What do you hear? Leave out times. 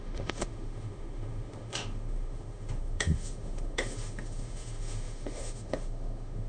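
Clinks and knocks of a utensil on a non-stick frying pan and a ceramic plate as a cooked banana pancake is moved from the pan to the plate: about half a dozen sharp, separate strikes, one ringing briefly.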